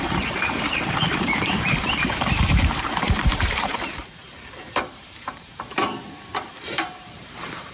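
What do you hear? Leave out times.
Outdoor ambience with wind gusting on the microphone and a few faint bird chirps.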